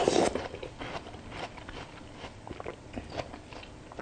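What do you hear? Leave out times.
Close-miked eating: chewing and crunching of crispy fried fish and rice eaten by hand, with many sharp crunches throughout.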